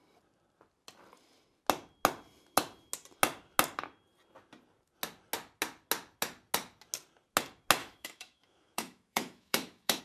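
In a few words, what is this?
hammer on anvil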